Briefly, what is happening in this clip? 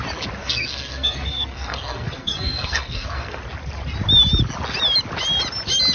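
Gulls calling overhead.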